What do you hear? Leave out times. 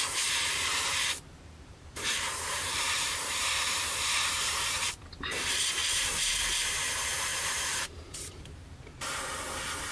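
Airbrush spraying paint, a steady hiss of air and paint that cuts off for short pauses several times between passes.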